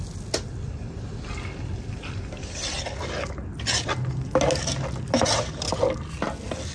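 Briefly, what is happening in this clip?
A wooden spoon stirring a thick meat and barberry filling in a metal pot.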